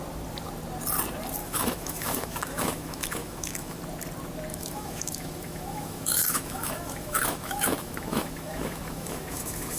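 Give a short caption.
Close-up biting and chewing of crunchy snacks, a Thin Mint cookie and red hot Cheetos: scattered crisp crunches.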